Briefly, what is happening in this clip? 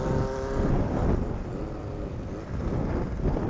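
Sport motorcycle engine running under way, its revs rising and falling several times, with a heavy rush of wind and road noise on the microphone.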